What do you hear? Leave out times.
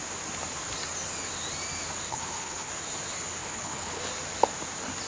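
A steady, high-pitched drone of tropical insects.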